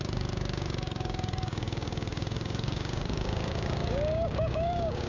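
Mini bike engines running steadily as the bikes ride along together, with wind noise on the bike-mounted microphone.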